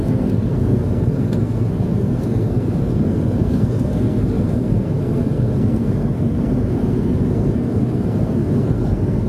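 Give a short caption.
Steady low rumble inside the cabin of a McDonnell Douglas DC-9 airliner on descent: the drone of its rear-mounted Pratt & Whitney JT8D engines mixed with airflow noise, unchanging throughout.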